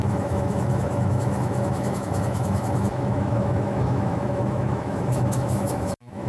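Flour being sifted through a mesh sieve into a glass bowl: a soft, rapid scratching patter. It comes in a run early on and as a few stronger ticks near the end, over a low steady hum, and breaks off for a moment just before the end.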